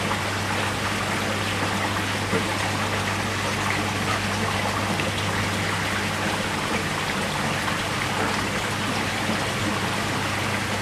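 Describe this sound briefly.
Water running and trickling steadily into a fish tub, with a constant low hum from a pump.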